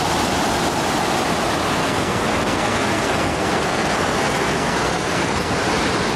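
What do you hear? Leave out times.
Floodwater of a wadi in spate rushing steadily over the stones of a shallow, rocky riverbed.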